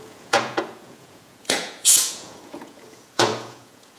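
About five sharp metal knocks and clunks as a heavy machined steel bearing cap is handled, set down and knocked on a steel workbench. Some of them ring briefly at a low pitch, and the loudest comes near the middle.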